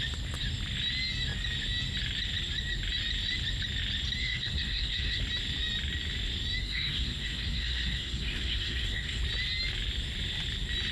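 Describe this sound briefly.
Dense chorus of small paddy frogs calling continuously, with repeated short chirping calls, over a steady high-pitched insect drone.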